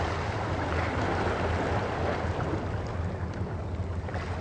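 Calm sea water lapping gently, with a light wash of wind and a low steady hum underneath, easing off slightly over the few seconds.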